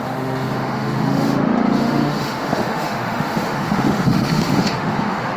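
Road traffic: a motor vehicle's engine swells and fades about two seconds in, over steady city background noise. A few light clicks come later.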